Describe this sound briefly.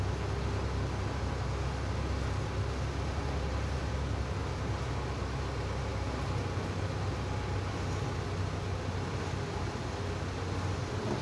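City bus diesel engine running at low speed during a slow parking manoeuvre, heard from the driver's seat.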